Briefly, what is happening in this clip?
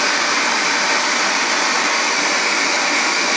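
LPG gas torch burning with a steady hiss, its flame heating a boiler joint up for silver soldering.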